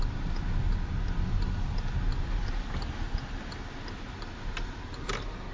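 Car interior while driving slowly: a steady low rumble of engine and tyres, with the turn-signal indicator ticking about twice a second as the car makes a right turn. A couple of sharp knocks come near the end.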